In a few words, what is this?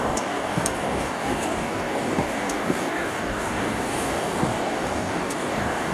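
river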